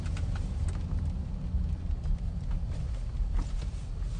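Steady low rumble of a car driving, heard from inside the cabin, with a few faint light ticks over it.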